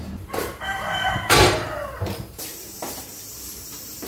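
An animal call, pitched with several overtones, from about half a second in. A single loud knock cuts in at about a second and a half.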